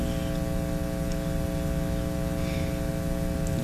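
Steady electrical mains hum: several steady tones held level throughout, with a faint brief sound near the end.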